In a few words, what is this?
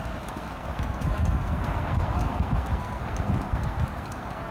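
footsteps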